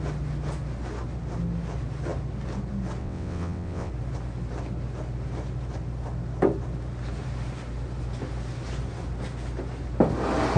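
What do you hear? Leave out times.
Grooming brush raking through a long-haired dog's coat in quick repeated scratchy strokes.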